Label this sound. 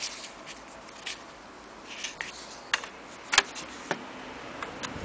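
hand tools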